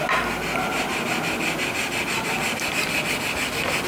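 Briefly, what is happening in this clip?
Kitchen knife sawing slowly through a thick, hard dark-chocolate Santa figure: a faint, steady rasping.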